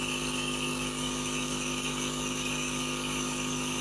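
Compressor-driven jet nebulizer running with a steady hum and hiss as it pumps air through its medication cup to make the mist.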